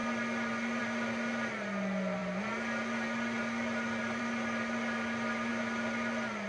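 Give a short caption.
High-powered countertop blender running steadily, blending beetroot and carrot into juice on its smoothie setting.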